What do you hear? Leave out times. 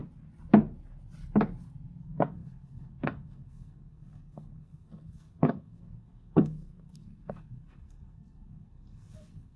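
A plastic spatula working a heap of fluffy shaving-foam slime.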